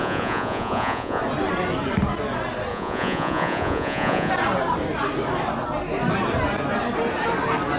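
Several people talking and laughing at once, too overlapped for any words to be made out, with one brief thump about one and a half seconds in.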